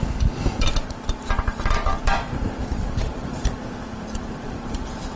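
Metal clinks and knocks of a steel bolt being worked into the cast-iron flange of a condensate pump: a run of sharp taps in the first couple of seconds, the loudest two close together about two seconds in with a brief ring.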